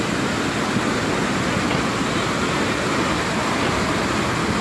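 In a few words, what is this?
floodwater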